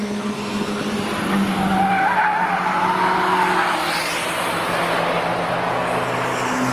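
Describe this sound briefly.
Performance road cars driven hard past the trackside through a bend, engines revving with pitch rising and falling as each one passes.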